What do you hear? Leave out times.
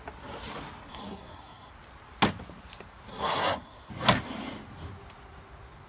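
Wooden stool knocking against a plastic folding table as it is handled and turned over.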